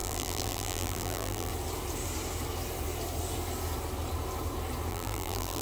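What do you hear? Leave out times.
Water running from a handheld shower sprayer, spraying steadily onto a dog's wet coat and into the bathtub, with a low hum underneath.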